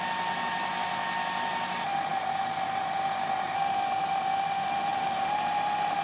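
Food processor motor running steadily while water is added to flour and butter crumbs to bring shortcrust pastry together. Its whine drops to a lower pitch about two seconds in, and the motor stops at the very end.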